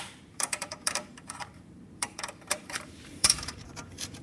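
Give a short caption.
Metal clicks and clinks of a 10 mm open-end wrench on the mounting nuts and sheet-metal bracket of an air conditioner's fan motor.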